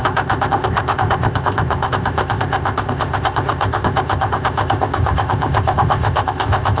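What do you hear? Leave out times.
Miniature live steam locomotive running with a steady rhythmic beat.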